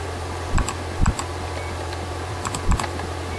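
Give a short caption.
Computer mouse and keyboard clicks: about seven short, scattered clicks, several in quick pairs, over a steady low hum.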